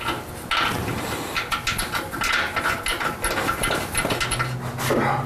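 Metal clinks, clicks and knocks of bolts and hand tools being worked into a steel bumper and truck frame, with a sharp clank a little under a second in.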